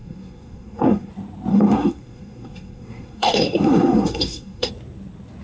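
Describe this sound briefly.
A spoon clinking against a jar of tikka masala sauce as sauce is scooped out. The clinks are short and ringing and come in a few scattered groups, with a couple of duller knocks between them.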